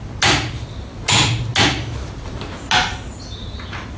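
Click-type torque wrench on the cylinder head nuts of a Ferguson TED20 engine: four sharp metallic clicks with a short ring, irregularly spaced, as the wrench reaches its set 48 newton metres, half the final torque.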